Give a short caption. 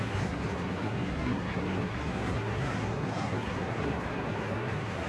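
Broad-gauge container freight wagons rolling past: a steady rumble of steel wheels on the rails.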